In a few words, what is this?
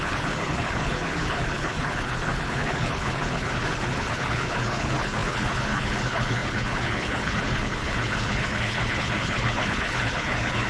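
noise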